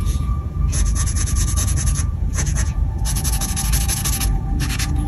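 Paper tortillon rubbing and smudging graphite across a small paper drawing tile: faint hissy strokes, several in a row, some about a second long.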